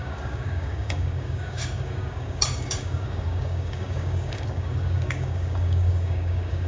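Thick curry being stirred in a non-stick pan with a ladle: wet squishing with light knocks of the ladle against the pan, the sharpest a pair about two and a half seconds in, over a steady low hum.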